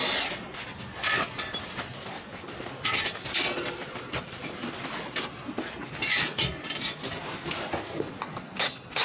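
Short bursts of a Makita cordless drill/driver, the loudest near the end, among clanks and rattles of a steel mesh fence panel being handled against the doorway.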